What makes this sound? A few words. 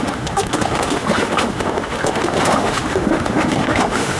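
carp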